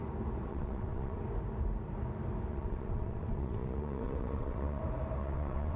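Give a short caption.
Steady road and tyre noise inside the cabin of a moving Hyundai Ioniq Electric, a low rumble with no engine sound.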